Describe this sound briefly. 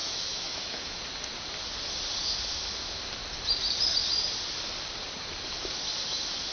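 Rainforest ambience: a steady high insect chorus.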